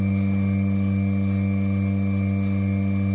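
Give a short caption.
Milking machine running: a steady electric hum from its vacuum pump while the teat cups are on a cow's udder.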